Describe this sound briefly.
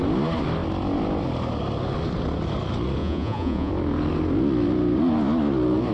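Kawasaki KX450X's four-stroke single-cylinder engine under hard riding, revving up and down again and again as the throttle is worked, heard close up from the bike.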